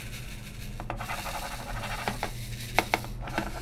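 Black resin diamond painting drills rattling and sliding in a 3D-printed plastic drill tray as it is shaken, with a few sharper clicks partway through. The shaking lines the drills up in rows along the tray's ridges.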